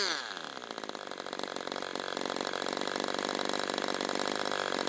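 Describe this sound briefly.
Super Tigre G40 Ring two-stroke model glow engine, spun by an electric starter, catches at once and runs with its propeller.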